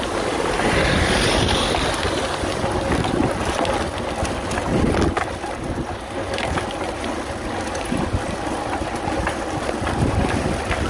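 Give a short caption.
Bicycle ride heard from a handlebar-mounted phone: wind buffeting the microphone over a steady road rumble.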